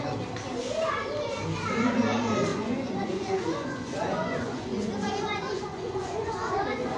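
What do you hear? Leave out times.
Several children talking and calling out over one another, high-pitched and overlapping, with no single voice clear.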